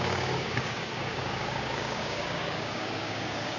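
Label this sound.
vehicle engine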